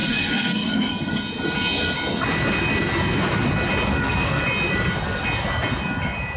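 Freight train cars rolling past: a steady rumble of steel wheels on rail with a faint clickety-clack and several thin, steady high tones above it.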